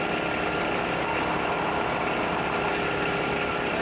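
An engine idling steadily, with a constant thin whine running over the low drone.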